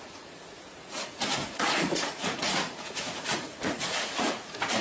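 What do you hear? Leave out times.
Cardboard box with cardboard dividers scraping and rustling in irregular bursts as a cat pushes its head and paws into the compartments and climbs into the box.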